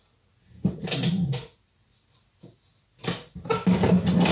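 Plastic housing of an opened sandwich toaster being handled, clattering and scraping in two bursts: one about a second in, and a longer, louder one near the end.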